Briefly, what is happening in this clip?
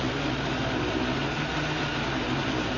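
Countertop blender motor running, grinding raw shad fillets with shrimp chunks into a paste so the fish bones are ground down.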